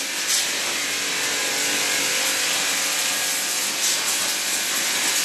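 Small pressure washer, model 280, running steadily: its motor hums under the hiss of the high-pressure water jet spraying onto a motorcycle.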